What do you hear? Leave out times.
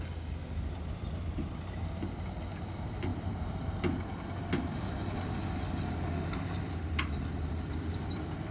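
Diesel engine of heavy earth-moving machinery running steadily.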